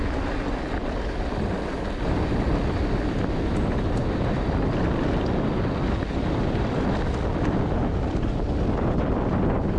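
Wind rushing over an action camera's microphone while riding a mountain bike, a dense steady noise that grows louder about two seconds in.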